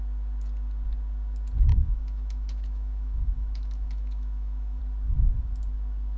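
Scattered light clicks from a computer mouse and keyboard, most of them in the first half, with a few soft low thuds, over a steady low electrical hum.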